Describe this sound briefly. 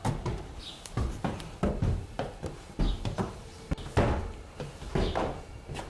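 Footsteps climbing wooden stairs.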